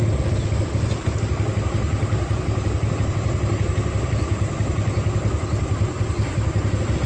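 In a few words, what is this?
motorcycle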